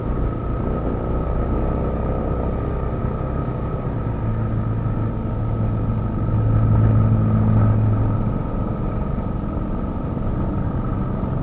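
Street traffic heard from a moving bicycle: a steady low rumble of passing cars, with a motor vehicle's engine drone swelling louder about halfway through and then fading.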